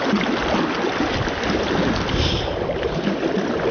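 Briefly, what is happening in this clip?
Steady rush of a fast-flowing river's current over a rocky bed, close to the microphone.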